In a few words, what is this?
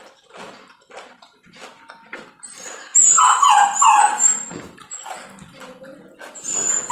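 dog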